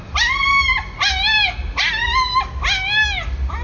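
Small curly-coated dog whining in a string of about five high cries, each rising and falling in pitch over about half a second.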